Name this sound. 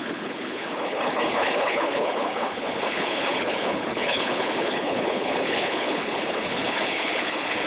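freight train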